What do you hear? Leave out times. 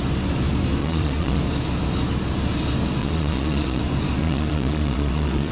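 Cummins ISL diesel engine of a 2006 New Flyer D40LF transit bus running as the bus travels, a steady low rumble with road noise.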